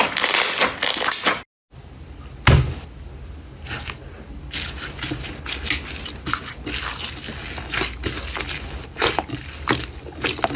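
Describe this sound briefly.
Hands squeezing and pressing slime.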